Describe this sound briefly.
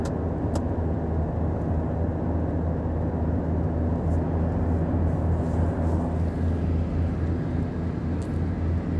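Car driving at highway speed, heard from inside the cabin.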